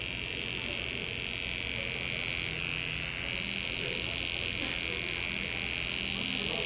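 Electric eyebrow trimmer buzzing steadily close to the face while the brows are trimmed, cutting off suddenly near the end.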